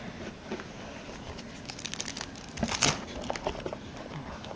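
Clear plastic protective film crinkling as a steel watch is handled in its box: scattered crackles, with a quick dense run of them between about one and a half and three seconds in.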